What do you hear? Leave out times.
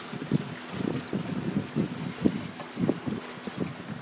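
Wind buffeting the microphone in irregular gusts over the rush and splash of water past the hulls of a small multihull sailboat under way at speed.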